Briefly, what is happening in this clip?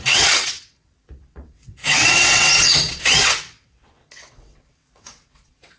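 Power drill run in short trigger bursts, several quick pulses at a time in about six groups.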